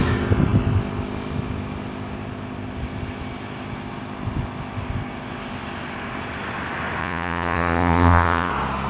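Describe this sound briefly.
Motor vehicle engine running steadily.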